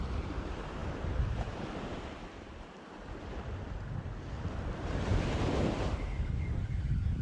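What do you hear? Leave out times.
Small waves washing up the sand at the water's edge and drawing back.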